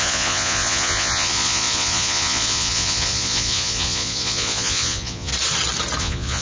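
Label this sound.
frying meat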